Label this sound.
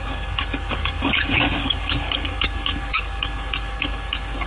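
bird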